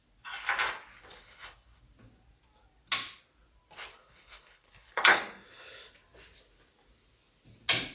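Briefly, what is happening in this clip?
Workbench handling noise: a small metal laptop hinge and a screwdriver being put down and moved about on a desk next to a plastic laptop lid. There are about seven separate knocks and clatters.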